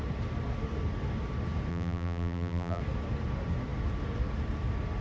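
Sydney Trains K set double-deck electric train running between stations, heard from inside the carriage: a steady low rumble with a faint steady whine.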